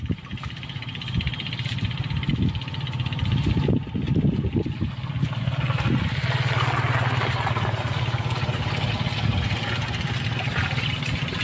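Wind buffeting the microphone, then a small engine running steadily from about halfway on.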